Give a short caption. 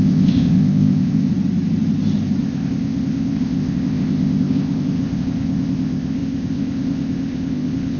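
Engines of a slow-moving convoy of modified Suzuki Jimny off-road 4x4s passing close by. The engine note rises and falls several times as they rev and ease off.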